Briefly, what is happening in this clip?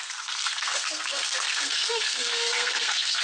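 Panko-breaded horse mackerel fillets deep-frying in about 2 cm of oil in a frying pan.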